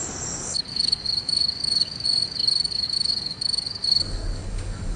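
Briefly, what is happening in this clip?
Crickets chirping at night in a high, evenly pulsing chorus.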